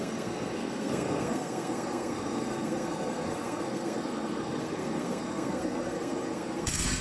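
Gas blowtorch burning with a steady hiss, its flame on the steel tang of a dagger held in a vise to heat it. Near the end two sharp hammer blows strike.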